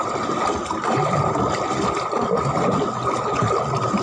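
Water lapping and trickling against the hull of a small wooden boat, with a faint steady high whine underneath and a few light knocks.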